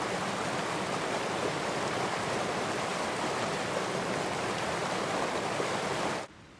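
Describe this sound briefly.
Rushing water of a mountain river, a steady, even hiss.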